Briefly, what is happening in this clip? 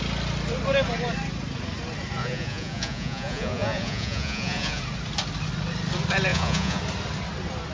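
Steady low rumble of street traffic, with faint snatches of people talking over it.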